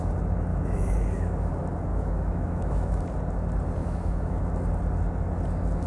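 Steady low rumble of a car heard from inside its cabin while driving at speed: engine and tyre noise on the road surface.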